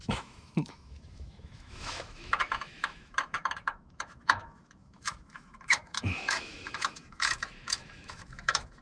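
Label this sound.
screwdriver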